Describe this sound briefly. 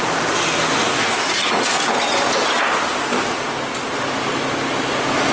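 CNG Autocar ACX front-loader garbage truck with a New Way Mammoth body.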